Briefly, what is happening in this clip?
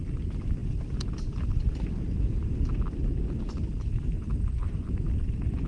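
Wind noise on a helmet-mounted camera's microphone as a mountain bike rolls down a rocky dirt trail, with scattered clicks and rattles from the bike and its tyres over stones and gravel.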